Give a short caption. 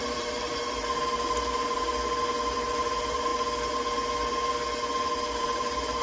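Electric stand mixer motor running steadily with a high whine as its flat beater churns cookie dough in a steel bowl.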